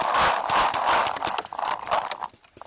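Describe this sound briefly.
Rough handling noise and footsteps of a paintball player moving with a phone camera.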